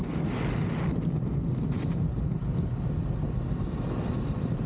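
Ducati DesertX's 937 cc V-twin running steadily at cruising speed on a gravel track, heavily mixed with wind buffeting the bike-mounted camera's microphone, with a brief swell of wind hiss about half a second in.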